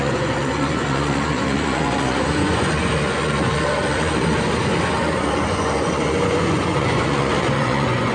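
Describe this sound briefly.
Heavy diesel earthmoving machinery running steadily, its engine note slowly rising and falling.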